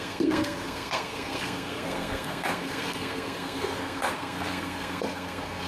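Metal ladles and tongs clanking against the rim of a large metal cooking pot as the broth is stirred and meat is lifted out. There are five sharp knocks at uneven intervals, and the first is the loudest.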